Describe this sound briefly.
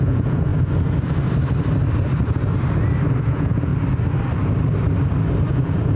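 Fireworks heard from a distance, many shells bursting at once so the booms run together into a loud, steady rumble with crackling through it.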